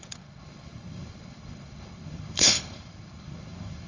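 A Crosman 1077 CO2 pellet rifle fires a single shot about two and a half seconds in: a sharp, short crack with a brief tail.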